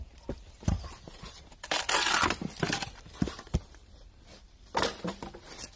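A western red cedar block being split with a froe. A couple of sharp knocks come first; then about two seconds in, the shake splits off the block along the grain in a noisy burst lasting about half a second. Lighter knocks of the split wood being handled follow.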